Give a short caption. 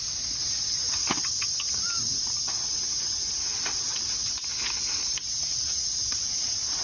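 A steady, high-pitched insect chorus drones without a break.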